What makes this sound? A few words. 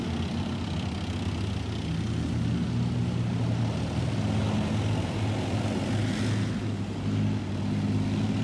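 tank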